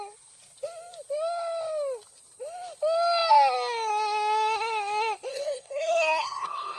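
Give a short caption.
Young child crying: long wailing cries that rise and fall in pitch, in bouts with short breaks between.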